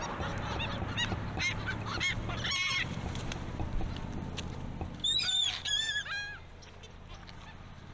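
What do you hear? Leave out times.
Gulls calling.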